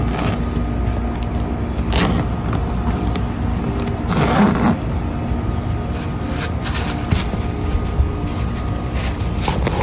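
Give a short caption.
The metal zippers of a BRIC'S leather backpack are pulled open in several short rasps, with the rustle and scrape of the bag being handled, over a steady low hum.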